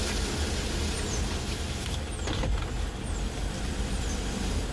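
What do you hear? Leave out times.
Automated rollover car wash running, its gantry and spinning brushes heard through the windshield as a steady low rumble inside the car.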